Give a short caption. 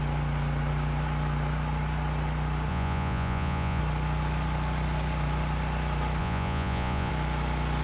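Red rear-tine garden tiller's small gasoline engine running steadily under load as the tines churn sand into clay soil.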